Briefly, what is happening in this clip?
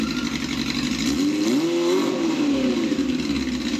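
Honda CB400 Super Four's four-cylinder engine running through an aftermarket SC exhaust, revved by hand.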